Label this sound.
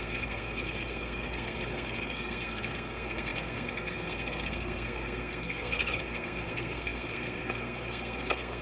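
hummingbird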